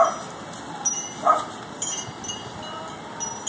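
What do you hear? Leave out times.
Boston terrier giving short, low woofs, mostly in quick pairs, five in all. Faint high tinkling tones sound in the background.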